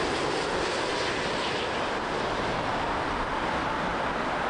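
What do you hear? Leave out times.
Boeing 787-9 airliner's jet engines on low final approach.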